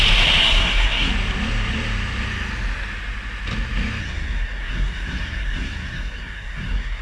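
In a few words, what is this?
motorcycle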